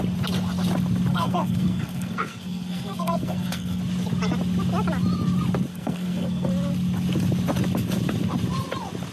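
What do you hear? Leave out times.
Scattered knocks, clicks and cardboard rustles of a sick pelican in a towel being handled and boxed, over a steady low hum. Low voices talk in the background.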